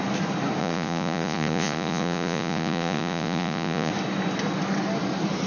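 Steady low hum inside an airliner's cabin while the plane taxis, with faint voices murmuring under it.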